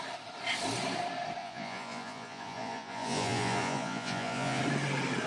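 Jeep Cherokee XJ's engine running at low revs as it crawls up a slickrock ledge, revving up and getting louder about three seconds in.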